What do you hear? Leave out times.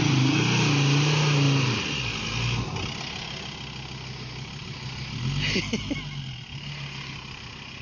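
Ford Ranger PX's 3.2 five-cylinder turbodiesel engine revving hard under load as the ute climbs a soft sand dune.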